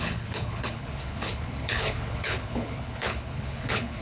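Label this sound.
spatula on wok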